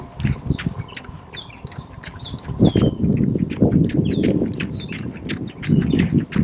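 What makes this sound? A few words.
outdoor ambience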